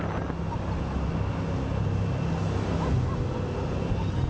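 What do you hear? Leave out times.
Amusement-ride speed boat running fast through water: steady rushing water and spray along the hull, with heavy wind buffeting on the microphone.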